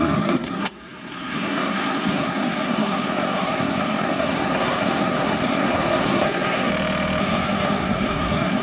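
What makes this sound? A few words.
air compressor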